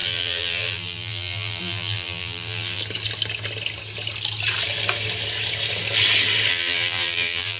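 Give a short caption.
Kitchen tap running into a sink while a whole raw chicken is rinsed under the stream. The splashing swells and eases as the bird is moved in and out of the water.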